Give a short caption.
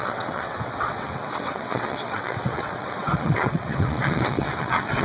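A boxer and a black puppy play-fighting.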